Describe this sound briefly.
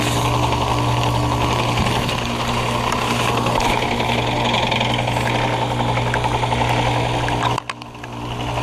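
Carrier Comfort heat pump outdoor unit in its defrost cycle.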